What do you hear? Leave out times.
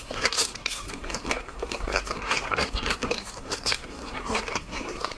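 Close-miked eating of crab and rice.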